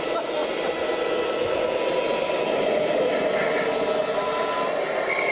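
Radio-controlled model tipper truck running, a steady whirring with several thin high whining tones, as its hydraulic tipper body is lowered.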